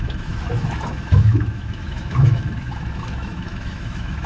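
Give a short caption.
Water sloshing over a steady low rumble.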